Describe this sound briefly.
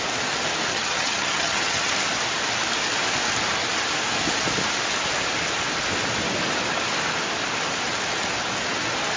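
Rain falling steadily from a thunderstorm, an even hiss of drops on surfaces with no thunder.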